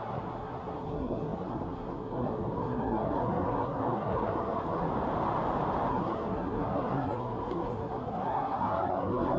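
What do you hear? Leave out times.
Wind from a paraglider's flight rushing over a pole-mounted camera's microphone.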